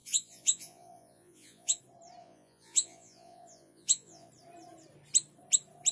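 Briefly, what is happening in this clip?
Siri-siri kecil songbird chattering loudly.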